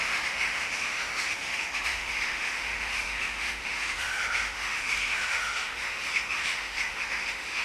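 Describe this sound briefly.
A huge flock of western jackdaws calling as they fly overhead: a dense, continuous chatter of many short overlapping calls.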